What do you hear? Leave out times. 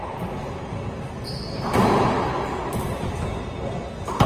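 Racquetball rally: the ball cracking off racquets and smacking off the court walls and floor, each hit echoing around the enclosed court.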